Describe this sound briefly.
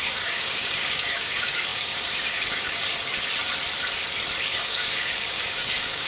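Steady trickling and splashing of running water in a fish tank, an even hiss with small flickers that does not let up.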